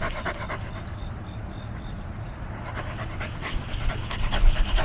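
A dog panting in quick, rhythmic breaths, several a second; the panting dies away about a second in and picks up again near the end. Insects sing steadily in the background.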